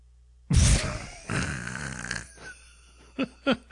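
A man bursts out laughing with a sudden loud outburst about a second in, followed by breathy laughter that fades, then a few short laughs near the end. It is held-back laughter finally breaking out: a build up of all the ones he couldn't laugh at.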